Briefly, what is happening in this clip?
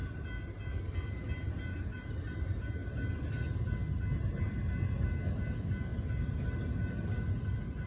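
Double-stack intermodal freight cars rolling steadily past a grade crossing, a continuous heavy rumble of steel wheels on the rails.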